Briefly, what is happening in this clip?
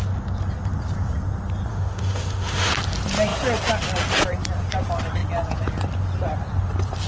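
A steady low rumble with a handful of sharp clicks and knocks.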